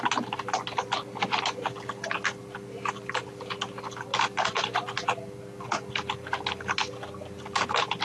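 Typing on a computer keyboard: quick, faint keystrokes in irregular runs with short pauses between words.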